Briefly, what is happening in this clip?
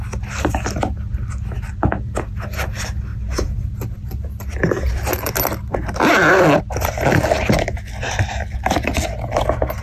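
A silicone pop-it bag being handled and small plastic beads and sprinkles tipped out of it into a glass dish: a stream of small clicks and crackles.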